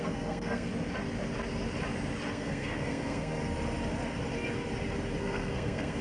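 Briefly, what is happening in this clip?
Nilgiri Mountain Railway steam locomotive at a station: a steady mechanical noise and hiss with voices, growing gradually louder.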